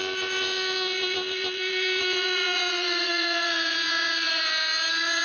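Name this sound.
rotary tool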